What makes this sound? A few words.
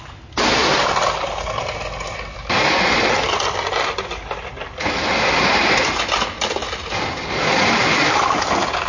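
toy trucks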